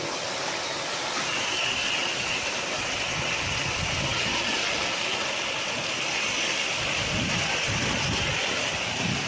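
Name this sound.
gushing water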